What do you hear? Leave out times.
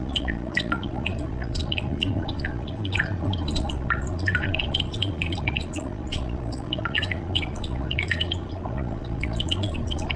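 Aquarium water dripping and bubbling in many quick, irregular plinks over a steady low hum.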